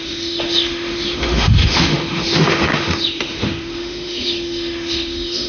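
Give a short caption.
Small birds chirping busily in the background, many quick high chirps, over a steady low hum.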